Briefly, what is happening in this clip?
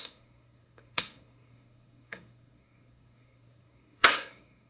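Metal toggle switches on a homemade ten-transistor CB amplifier's front panel being flipped one after another.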